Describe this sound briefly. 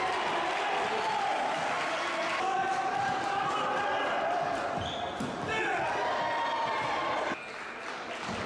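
A basketball being dribbled on a hardwood gym court, with players and spectators shouting and calling out over a steady crowd din in the echoing hall.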